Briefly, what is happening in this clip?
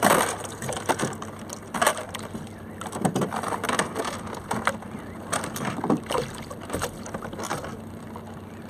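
Shallow water lapping and splashing right at a camera sitting at the surface.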